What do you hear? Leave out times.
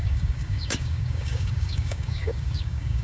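Long-handled hoe chopping into a muddy bank, digging out a crab burrow.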